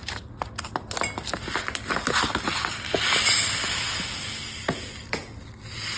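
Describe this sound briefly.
Dry kodo millet grains pouring from a plastic packet into a steel bowl, a dense patter of small ticks.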